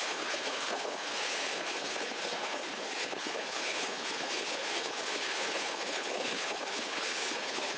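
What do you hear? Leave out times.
Motorboat running at speed across open water.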